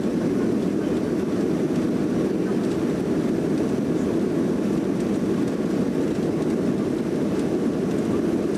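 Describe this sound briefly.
Cabin noise of a Boeing 737 on its takeoff roll: the engines running at takeoff power, loud and steady.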